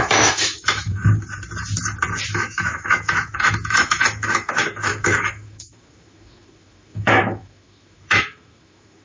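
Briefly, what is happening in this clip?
Small metal parts clinking and ticking as the M6 Allen arbor bolt and outer flange come off a Bosch GKS 150 circular saw's spindle.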